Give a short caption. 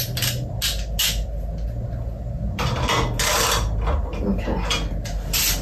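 Small metal clicks, taps and scrapes from a tiny wood stove's air-intake cover and its fitting being worked loose by hand; the cover is on too tight to open and close. Scattered clicks come first.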